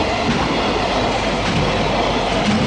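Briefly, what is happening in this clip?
Japanese level-crossing bell ringing in a steady, rapid ding-ding.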